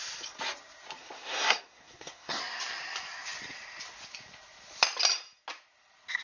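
Handling noise from a handheld camera being carried: rubbing and scraping with several sharp knocks and clunks, cutting off abruptly near the end.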